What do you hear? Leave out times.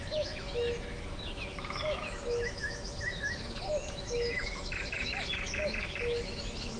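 Birdsong from several birds.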